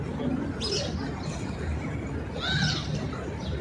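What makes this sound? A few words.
bird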